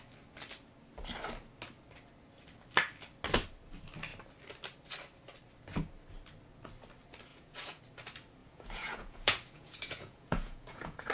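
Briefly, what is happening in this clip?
Trading cards being handled.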